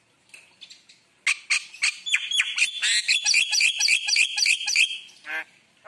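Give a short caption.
Javan myna calling: a quick run of short harsh notes, a pause.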